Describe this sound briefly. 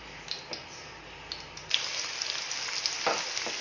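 Hot oil in a pan frying flour-coated cauliflower florets as they are dropped in for deep frying.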